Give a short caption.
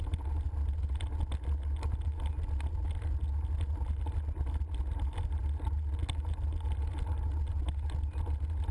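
Steady, loud low rumble of a ride along a rough gravel track, with frequent small knocks and rattles from the jolts over stones.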